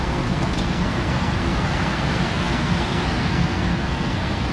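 Steady rushing noise with a low hum underneath and a faint tick about half a second in.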